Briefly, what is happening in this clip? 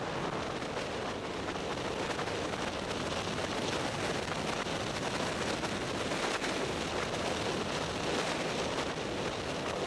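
Heavy wind noise on a helmet camera's microphone while riding a Yamaha MT-09, with the engine running underneath.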